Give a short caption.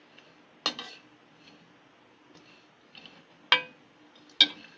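A perforated steel spoon clinks and scrapes against a steel pan while stirring desiccated coconut as it dry-roasts.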